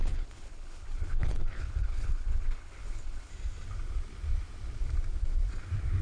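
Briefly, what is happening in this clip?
Wind buffeting the microphone of a skier's camera as they ski down a groomed slope.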